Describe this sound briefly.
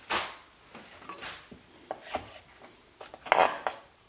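Chef's knife slicing raw bacon strips on a wooden cutting board: a dozen or so sharp knocks of the blade on the board at uneven spacing.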